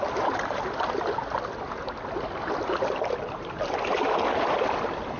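Small sea waves washing and splashing over shoreline rocks, with a louder surge of water about four seconds in.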